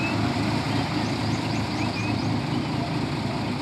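Steady low rumble, with a bird chirping in quick, short, repeated notes about a second in.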